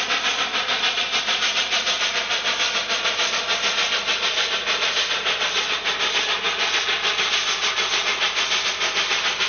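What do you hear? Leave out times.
Cumbres & Toltec No. 487, a three-foot-gauge K-36 Mikado steam locomotive, working upgrade with a loud, steady rush of exhaust and running noise.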